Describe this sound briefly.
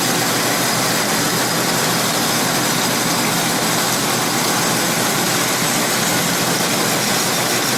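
Palmary PC-18S centerless grinder running, its abrasive wheel grinding a metal bar: a steady hissing grind over the machine's hum.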